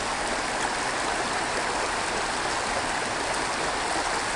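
Small creek running steadily over shallow rocky riffles: a continuous babble of water.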